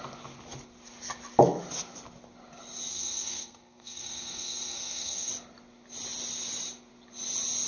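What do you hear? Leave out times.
A can of compressed air (canned air duster) fired through its straw nozzle in a dozen or so short hissing bursts of varying length, blowing wet alcohol ink across the plastic. A single sharp knock comes shortly before the first burst.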